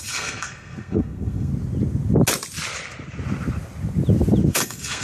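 AR-15 rifle fired three times, with the shots about two and a half seconds apart.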